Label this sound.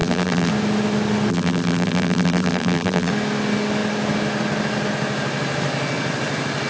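diesel generator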